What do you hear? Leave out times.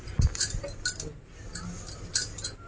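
Bangles clinking lightly in irregular ticks as hands roll a log of layered dough on a granite counter.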